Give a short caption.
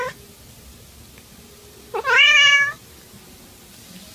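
Domestic cat meowing repeatedly, about seven separate meows with pauses between them.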